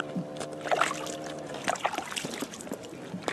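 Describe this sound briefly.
A walleye being pushed back down an ice-fishing hole, with sloshing and splashing of the water in the hole.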